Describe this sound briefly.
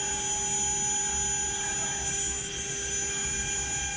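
Spindles of a multi-spindle CNC wood router running at speed with a steady high-pitched whine while the bit carves a pattern into a wooden door panel. The pitch wavers slightly a few times as the cut changes.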